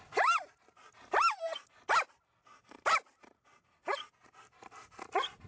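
German Shepherd barking, about seven short barks that rise and fall in pitch, spaced unevenly. The barks come while the dog waits, eager, for its ball to be thrown.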